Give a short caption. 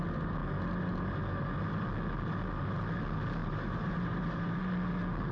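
Dirt track race car engine running steadily at speed, a continuous loud drone with only small changes in pitch.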